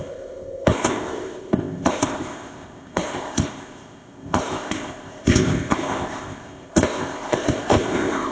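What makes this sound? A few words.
fireworks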